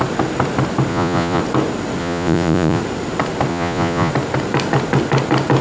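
Spoolie brush loaded with acrylic gouache tapped on paper again and again to stipple foliage: faint, quick, uneven light taps.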